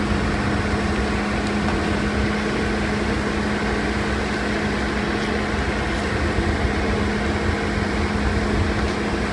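Steady machinery hum with one constant low tone: the power units of the self-propelled modular transporters running as they move the galleon's hull under load.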